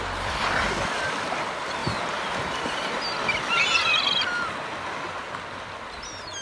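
Gulls calling over the river, with a cluster of short, high calls about three and a half seconds in, over a steady wash of water noise.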